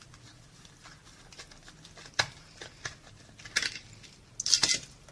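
Screwdriver working the small screw out of a plastic telephone socket's cover: scattered clicks and scrapes of metal on the screw head and plastic, busier near the end, with a sharp click just before the end.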